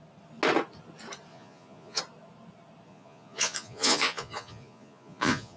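Sharp clicks and knocks of small hard objects being handled: a loud one about half a second in, a few lighter ones, a rattling cluster near the middle, and another loud one near the end.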